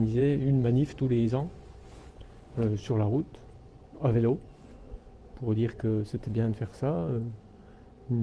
L'association BALLAST - Cornimont, France
L'association BALLAST, créée en 1993, a rendu possible, par de multiples actions, la transformation en Voie Verte de l'ancienne voie ferrée Remiremont-Cornimont dans la vallée de la Moselotte. Devenue réalité en 1999, cette Voie Verte est aujourd'hui gérée par un syndicat intercommunal
22 October, ~11:00